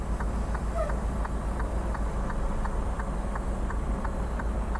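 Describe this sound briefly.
Semi-tractor's diesel engine running steadily as the truck reverses toward a trailer to couple up.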